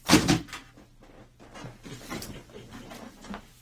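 A loud knock or clatter about half a second in, then quieter rustling and tapping: someone rummaging to fetch a pack of trading-card sleeves.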